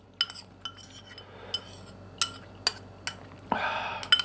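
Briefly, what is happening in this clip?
Metal spoon clinking and scraping against a ceramic bowl as it cuts up a meatball, about eight light clinks spread out.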